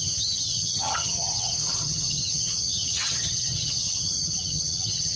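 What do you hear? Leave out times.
Steady high-pitched drone of insects, with a few faint clicks and taps.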